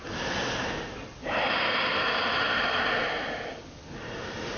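A woman breathing audibly while holding a yoga pose: a soft breath, then a longer, louder breath of about two seconds, then another soft breath.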